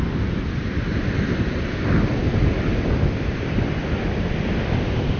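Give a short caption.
Wind buffeting the microphone with a steady low rumble, over the wash of surf breaking on the beach.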